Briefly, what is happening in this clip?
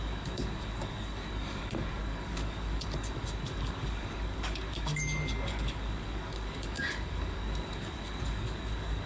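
Light metallic clicks and taps from a precision screwdriver working screws and small metal brackets out of an opened iPhone 7, with a few sharper clicks.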